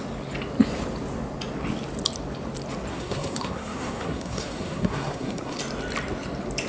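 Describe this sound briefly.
People eating rice and curries by hand: quiet chewing and scattered soft clicks and taps of fingers and plates, over a steady low hum.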